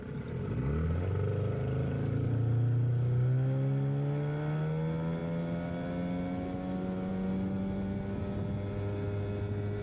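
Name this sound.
outboard motor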